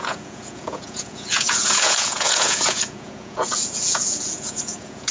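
Rustling and scraping handling noise close to the microphone, in two spells of a second or so, with one sharp click near the end.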